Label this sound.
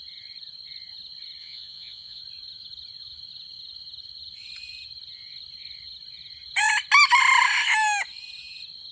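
rooster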